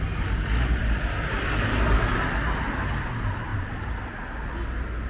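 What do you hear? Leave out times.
Street traffic: engines running and tyres on the road.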